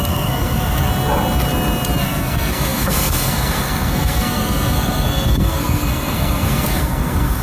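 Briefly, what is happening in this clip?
Audi A4 Cabriolet electro-hydraulic soft-top mechanism folding the roof open.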